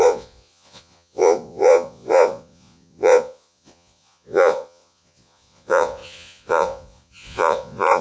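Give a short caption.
A dog barking repeatedly: about a dozen short barks at uneven intervals, some in quick pairs and triples.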